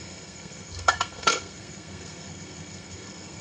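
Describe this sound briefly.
An aluminium pressure cooker clanking as its lid is handled and taken off, with a few sharp metal knocks.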